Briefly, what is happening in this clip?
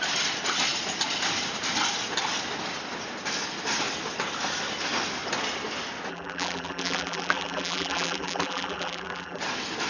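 Freight train of open wagons rolling past, the steel wheels clattering over rail joints in a continuous stream of clicks over a steady rumble.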